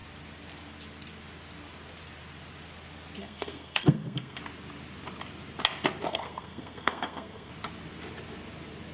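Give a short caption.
A kitchen knife knocks on a cutting board a few times as garlic cloves are cut. Later come scattered clicks and clatters as garlic cloves and a green plastic lid are handled at a small glass chopper bowl.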